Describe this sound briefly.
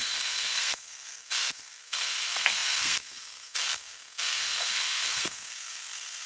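Electric welding arc hissing and crackling as a steel support tube is welded between the steering rack mounts.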